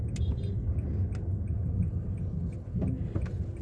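Car cabin rumble from the back seat of a moving car: low engine and road noise, with a couple of faint clicks.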